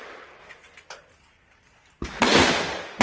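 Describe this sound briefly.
Gunshots fired on a practical-shooting (IPSC) stage.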